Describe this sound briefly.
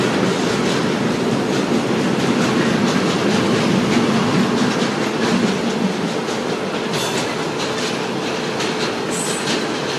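Freight train of container and tank wagons rolling past, wheels rumbling and clattering steadily over the rails.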